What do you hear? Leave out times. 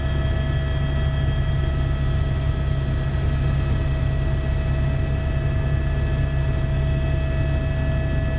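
Helicopter engine and rotor noise heard from inside the cabin as the helicopter takes off and climbs: a loud, steady deep drone with a steady whine of several high tones above it.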